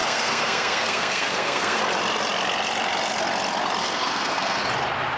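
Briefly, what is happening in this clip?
Semi-trucks and other highway traffic driving past, steady engine and tyre noise.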